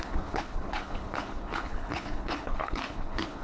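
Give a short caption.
Close-miked biting and chewing of a frozen ice bar topped with passion-fruit pulp and seeds.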